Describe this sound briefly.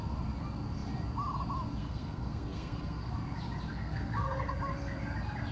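Birds calling over a steady low rumble.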